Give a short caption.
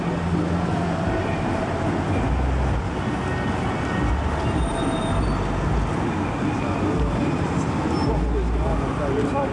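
Busy downtown street traffic: cars, vans and a police pickup driving past close by, engines and tyres running steadily.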